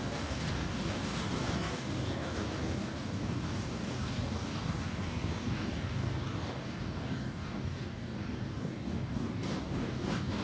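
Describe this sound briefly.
Freight cars of a long manifest train rolling past at speed.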